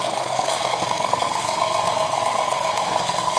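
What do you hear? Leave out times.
Honda Tact AF24 scooter's small two-stroke engine running steadily, with the loud intake noise of its newly fitted aftermarket air cleaner.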